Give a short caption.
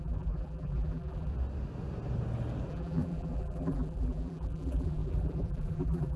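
Car interior in slow traffic: a steady low rumble of engine and road noise.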